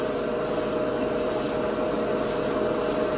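Airbrush spraying Alclad candy enamel onto a metal spoon: a hiss of air and paint that comes and goes in short bursts, over a steady low hum.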